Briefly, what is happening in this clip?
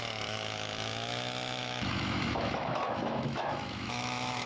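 Wood-Mizer LT15 portable bandsaw mill running.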